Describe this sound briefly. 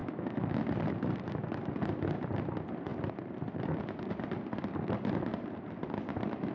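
Large fireworks display going off: a dense, continuous barrage of overlapping bangs and crackling with no pause.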